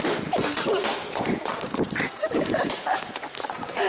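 Close handling noise of a phone: hands rubbing and knocking on it while it is carried about hurriedly, with many sharp knocks and short bursts of voice.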